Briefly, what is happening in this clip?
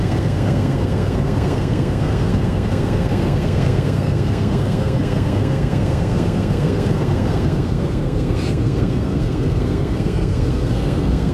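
Steady road and engine noise inside a moving vehicle's cabin, with the tyres running on a snow-covered road: an unbroken low rumble with no change in pace.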